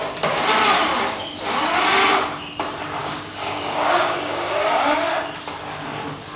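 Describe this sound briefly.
Electric drill driving screws into an aluminium door hinge, speeding up and slowing down in several pulses.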